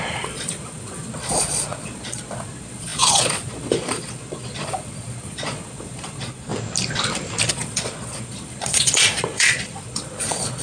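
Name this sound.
eating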